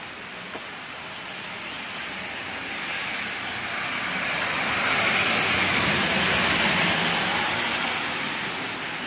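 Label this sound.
rain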